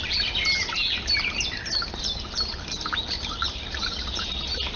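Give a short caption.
Several songbirds singing and calling in overlapping chirps, trills and short whistles, over a faint trickle of shallow stream water and a steady low rumble.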